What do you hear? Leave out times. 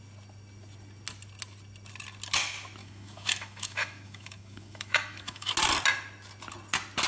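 Sharp clicks and snaps of a Kiev 6C camera's folding waist-level viewfinder hood as its panels are opened and folded shut, with light handling knocks on the camera body, at irregular intervals.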